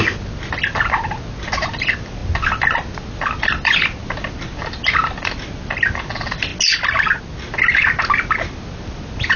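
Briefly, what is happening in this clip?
Pet budgerigars chattering: a busy warble of short chirps, clicks and squawks.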